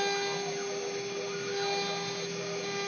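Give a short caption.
CNC router spindle running with a steady high whine as its bit carves a wooden cylinder turning on the machine's rotary axis.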